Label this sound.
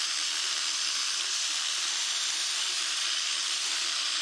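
dental float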